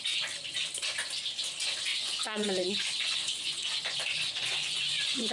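Steady rain on a corrugated metal roof: a continuous hiss with scattered ticks of drops.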